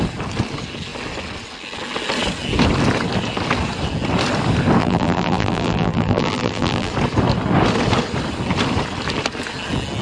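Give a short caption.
YT Tues Core 4 29 downhill mountain bike ridden fast down a dirt trail: wind rushing over the microphone and the tyres rumbling, with frequent clatters and knocks from the bike over rough ground.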